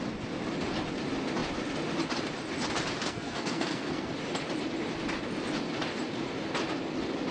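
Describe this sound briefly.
Passenger train running at speed, heard from the open door of a coach: a steady running rumble with repeated clickety-clack of the wheels over rail joints. Part of it is heard while crossing a steel truss bridge.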